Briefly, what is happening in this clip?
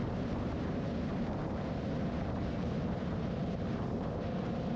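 Cammed LS3 V8 of a Holden Commodore sedan, heard from its exhaust end: cruising steadily.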